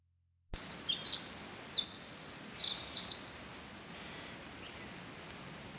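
Pacific wren (the western form of the winter wren) singing: a rapid, tumbling run of high trills and notes, starting about half a second in and lasting about four seconds before it stops abruptly.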